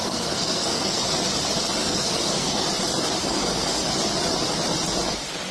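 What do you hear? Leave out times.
Heavy rain pouring down onto a wet road and hedges: a dense, steady hiss.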